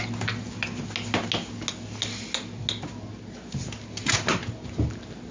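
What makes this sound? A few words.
cat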